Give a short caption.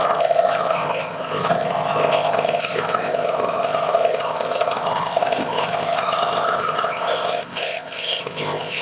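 Scroll saw running steadily, its #12 blade sawing through a 1.5-inch-thick block of old pine on the first face of a compound cut.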